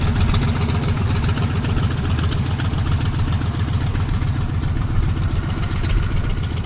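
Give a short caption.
Douglas SBD Dauntless's nine-cylinder Wright R-1820 Cyclone radial engine running at taxi power, a steady low pulsing drone as the plane rolls along the taxiway.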